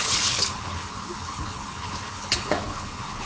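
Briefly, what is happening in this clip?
Water poured from a cup into a pot of rajma gravy.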